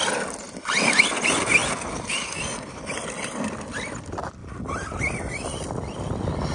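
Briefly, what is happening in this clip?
Arrma Kraton 6S RC truck's brushless electric motor whining, rising and falling in pitch again and again as it accelerates and lets off, with its tyres scrabbling through loose dirt and gravel.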